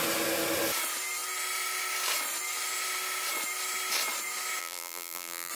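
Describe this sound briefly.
Carpet-cleaning extraction hand tool sucking rinse water out of a carpet sample: a steady vacuum hiss with a held tone and a few short scraping strokes.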